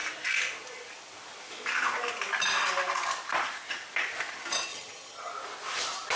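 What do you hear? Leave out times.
Four eggs cracked one by one against a stainless steel pot and dropped in, with sharp knocks of eggshell on metal several times across the stretch and light handling clatter between them.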